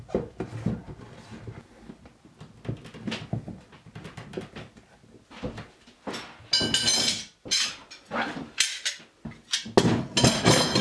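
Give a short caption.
Hand work on a Piaggio Ciao moped's spoked wheel, fitting the inner tube and tyre: irregular knocks and rubber rubbing on the rim.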